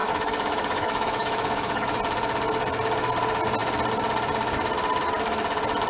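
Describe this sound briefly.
8mm film projector running: a steady mechanical whir and clatter from the projector's motor and film transport.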